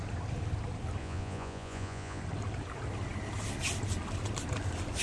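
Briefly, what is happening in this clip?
A passing narrowboat's engine runs with a low, steady rumble.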